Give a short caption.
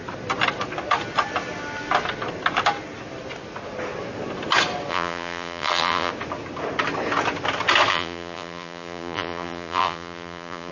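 Sumika SKM404 aluminium multi-purpose folding ladder being unfolded and stood up.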